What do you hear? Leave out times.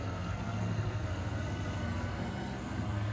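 Class 66 diesel locomotive's two-stroke V12 engine working hard as it pulls away with a train of loaded hopper wagons.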